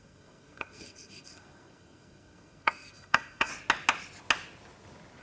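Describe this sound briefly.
Chalk writing on a blackboard.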